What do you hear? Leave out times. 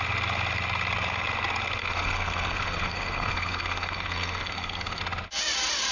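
A Robinson R22 helicopter's piston engine and rotor running steadily as it hovers low, with a deep rotor hum.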